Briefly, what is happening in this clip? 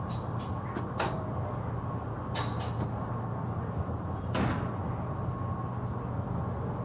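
Sharp clicks and knocks, about five.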